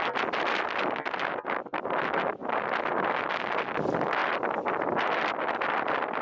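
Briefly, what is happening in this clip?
Wind gusting across the microphone: a continuous rushing noise that swells and dips with the gusts.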